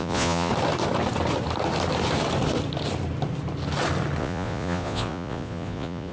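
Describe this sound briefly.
Paper takeout bag rustling and crinkling as a hand rummages inside it, with small crackles throughout.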